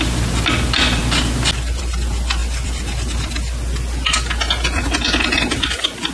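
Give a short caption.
Scattered clicks, taps and scrapes of small metal engine parts and hand tools being handled during engine assembly, over a steady low hum.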